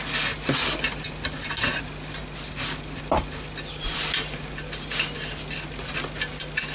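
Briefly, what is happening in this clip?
Metal parts of a Setra pump-up air rifle's bolt action being handled and fitted together onto the receiver tube. The sound is irregular light clicks and clinks.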